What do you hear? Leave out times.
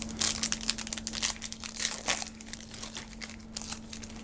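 Wrapper of a Topps WWE trading-card pack crinkling and tearing as it is opened by hand.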